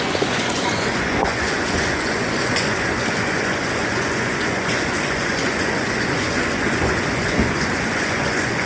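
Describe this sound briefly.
Steady hiss of rain falling around a station platform.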